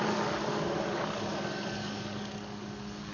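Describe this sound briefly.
Hughes OH-6 Cayuse helicopter flying past: a steady turbine whine over the beat of the rotor.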